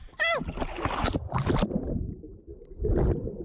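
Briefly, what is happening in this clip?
Muffled churning and gurgling water around a waterproof camera as it goes under the pool surface.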